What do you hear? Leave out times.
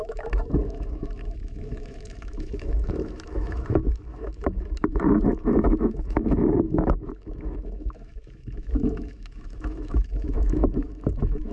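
Muffled underwater noise picked up by a camera in its waterproof housing: water gurgling and sloshing with a low rumble and many irregular knocks as the diver moves.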